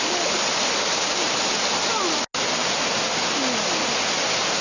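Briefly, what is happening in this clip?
Small waterfall splashing down over rocks: a steady rush of falling water.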